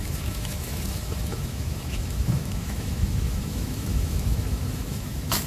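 Chopped onions sizzling in hot oil as they are sautéed, a steady frying hiss with faint crackles. A single sharp click or knock sounds near the end.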